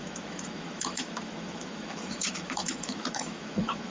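Keystrokes on a computer keyboard: two clicks about a second in, then a quicker run of taps through the second half.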